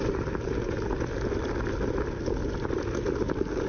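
Langfeite L8S electric scooter running at full throttle over loose small rocks, its tyres crunching and slipping on the ground in a steady, dense rumble.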